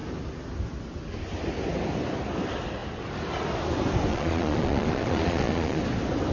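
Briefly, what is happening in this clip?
Small waves breaking at the shoreline and washing up over sand.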